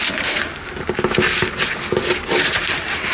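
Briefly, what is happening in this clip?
A sheet of origami paper being folded and creased flat by hand: crisp rustling and small crackles of the paper.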